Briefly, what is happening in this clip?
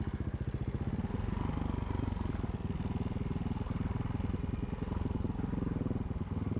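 Honda 4RT trials bike's four-stroke single-cylinder engine running at low revs while being ridden.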